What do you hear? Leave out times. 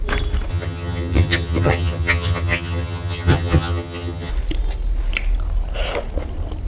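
Close-miked eating: mouth sounds of chewing fried rice and Manchurian balls, with crunching of fried pakoda and fingers scraping rice on a steel plate, as a string of small clicks and crackles.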